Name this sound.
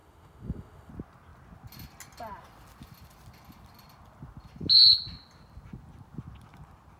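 whistle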